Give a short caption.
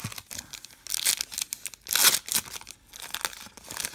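Foil wrapper of a trading card pack crinkling as it is handled.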